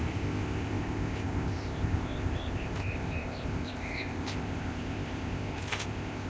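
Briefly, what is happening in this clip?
Diesel engines of two Sri Lankan Railways DMU trains, a Class S13 and a Class S11, running with a deep, even, steady hum.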